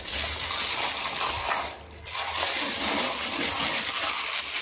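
A thin plastic bag crinkling as the last of the chana dal is poured from it into a plastic spice-box compartment. There is a brief pause about two seconds in.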